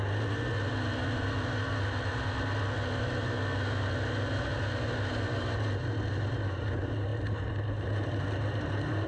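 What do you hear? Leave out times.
Big-block dirt modified's V8 engine running hard at racing speed, heard from the in-car camera as a loud, steady drone with only slight rises and dips.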